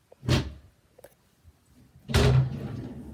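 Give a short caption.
A few knocks and thumps of things being handled and shut.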